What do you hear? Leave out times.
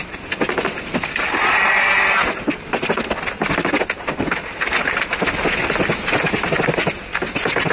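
Vinyl wrap film crackling and rustling as a loose sheet is pulled, lifted and pressed down by hand, with dense irregular clicks.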